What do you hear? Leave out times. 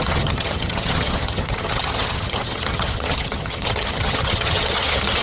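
Storm wind blowing hard and buffeting the microphone.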